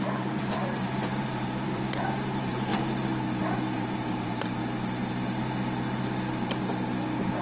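Kubota mini excavator's diesel engine running steadily, with about five sharp metallic clinks spread through the moment as it handles a concrete storm shelter on its arm.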